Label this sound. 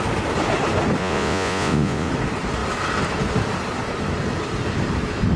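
freight train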